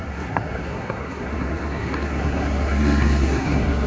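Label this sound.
footsteps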